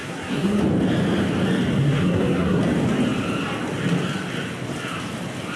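Heavy rain pouring steadily, with a deep rumble that swells about half a second in and eases near the end.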